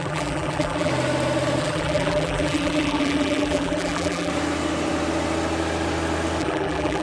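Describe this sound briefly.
John Deere 1025R compact tractor's three-cylinder diesel running steadily under load while it drives a Nova Tractor BCRL135 offset flail mower cutting tall grass.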